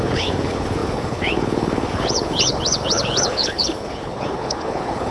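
A songbird singing a quick run of about six looping, rising-and-falling whistled notes about two seconds in, with scattered single chirps around it, over a steady background hiss.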